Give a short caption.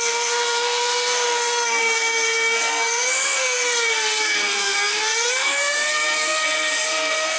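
SKIL electric random orbital sander running as it sands latex paint off a wooden board.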